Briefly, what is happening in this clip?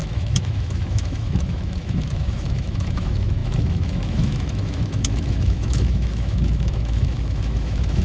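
Rain falling on a car's roof and windscreen, heard from inside the cabin while driving, over a steady low rumble of road and engine noise.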